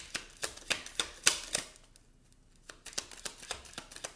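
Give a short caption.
A deck of Kipper fortune-telling cards being shuffled by hand.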